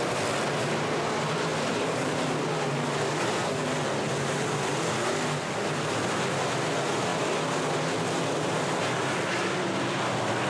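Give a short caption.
Pack of semi-late model dirt race cars racing around the oval, their engines loud and running steadily at full throttle.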